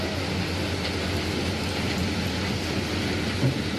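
Ballast hopper wagon rolling slowly along new track while dropping crushed-stone ballast from its bottom onto the sleepers: a steady rain-like hiss and rattle of pouring stones over a low hum, with a thud about three and a half seconds in.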